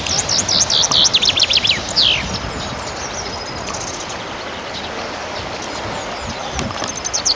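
A songbird singing two phrases, each a fast run of high notes falling in pitch and ending in a downward slur: one at the start and one near the end. Under it is a low wind rumble on the microphone.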